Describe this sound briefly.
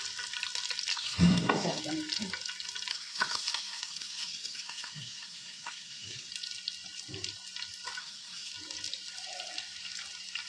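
Sliced onions sizzling in hot coconut oil in a clay pot: a dense, crackling hiss with many small pops. It is loudest just as the onions go in and settles to a steadier sizzle.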